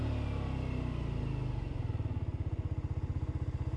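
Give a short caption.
Suzuki GSX-R125's single-cylinder four-stroke engine at a steady low rhythm.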